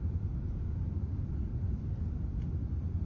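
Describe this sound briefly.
Steady low rumble of an Airbus A380-842 during takeoff.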